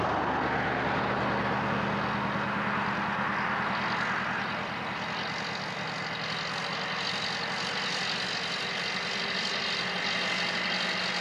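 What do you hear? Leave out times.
Tractor engine running steadily as it mows.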